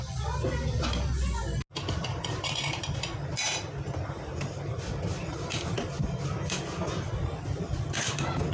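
Metal ladle clinking and scraping against an aluminium cooking pot as vegetables are pushed down into the soup broth. There are several sharp clinks, the loudest about three and a half seconds in.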